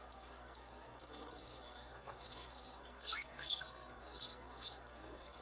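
Anna's hummingbird singing: a series of high-pitched, scratchy phrases repeated with brief gaps.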